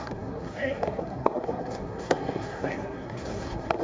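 Soft tennis rubber ball struck by rackets during a doubles rally: three sharp pops, two close together in the middle and one near the end. Short shouted calls from the players come between the hits.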